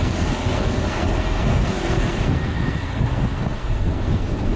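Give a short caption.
Piaggio Beverly 300 scooter's single-cylinder four-stroke engine running on the move, its pitch rising and falling with speed, under a heavy low rumble of wind on the microphone.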